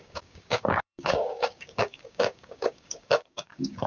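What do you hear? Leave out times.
Close-miked eating of budae-jjigae: wet chewing and lip smacks as many small, quick clicks.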